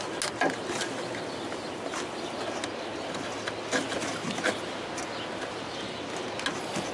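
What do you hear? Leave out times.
Small plastic clicks and rattles from fingers working the wiring plug of a plow light module. The clicks come one at a time and irregularly over a steady background hiss.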